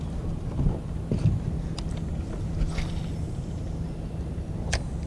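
Boat motor running steadily as a low hum, with a few light clicks from handling the spinning rod and reel.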